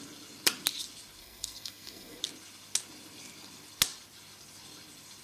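Several sharp clicks and taps of small hard objects being handled, about five spread over a few seconds, over faint rustling.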